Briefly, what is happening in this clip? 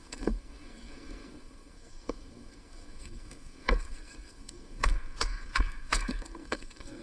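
A wooden baton strikes the spine of a bushcraft knife to split short green sticks on a stump.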